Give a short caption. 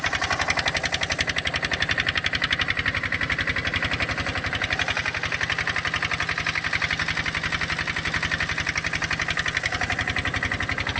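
Small fishing boat's engine running steadily under way.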